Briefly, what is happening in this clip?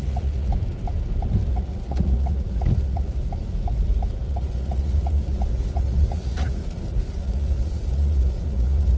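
Low rumble inside a car's cabin as it drives slowly over packed snow, engine and tyres running steadily.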